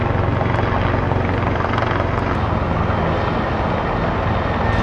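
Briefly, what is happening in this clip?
Helicopter flying overhead.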